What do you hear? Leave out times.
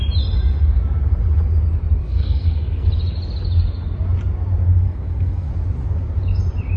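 Small songbirds chirping and trilling in two spells of busy, quick notes, over a steady low rumble.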